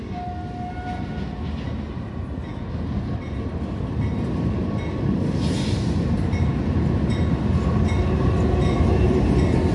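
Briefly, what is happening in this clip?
CSX double-stack intermodal freight train passing.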